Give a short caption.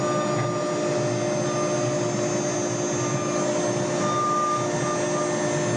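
CAMaster Stinger CNC router carving cherry, running loud and steady with a high tone that comes and goes.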